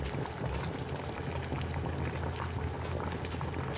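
Pot of rolled cabbage cooking in dashi broth, bubbling steadily with small scattered pops, over a low steady hum.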